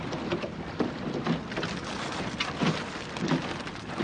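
Water rushing and splashing around the bow of a plywood Goat Island skiff under sail, with irregular slaps of small waves against the hull.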